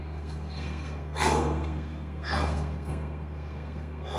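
A man breathing hard, out of breath and fatigued from a bodyweight chest workout, with three heavy breaths one to two seconds apart.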